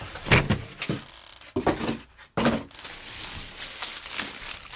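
Molded pulp packaging inserts lifted and set down with several dull thumps, then a plastic bag crinkling as it is handled around the unit.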